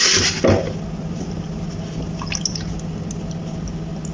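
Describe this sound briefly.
Whole milk poured from a carton into a plastic blender jar over chunks of fruit and ice, a faint liquid trickle.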